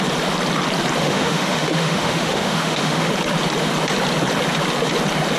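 Creek water running steadily over rocks, with a few short sharp clicks scattered through it.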